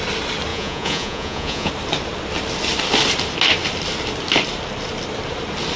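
Clear plastic wrapping rustling and crinkling as it is cut with scissors and pulled off a plastic tray stand, with scattered light taps and two sharper plastic clacks just before and just after three and a half seconds in.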